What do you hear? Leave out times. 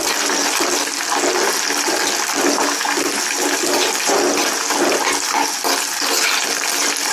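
Garlic cloves and curry leaves frying in hot oil in a clay pot, a steady sizzle with scattered crackles and the scrape and clink of a steel spoon stirring them.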